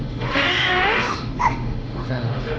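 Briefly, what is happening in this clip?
Newborn baby crying.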